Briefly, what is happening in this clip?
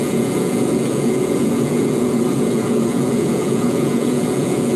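Paint booth ventilation fan running steadily, a low whir with a hiss above it.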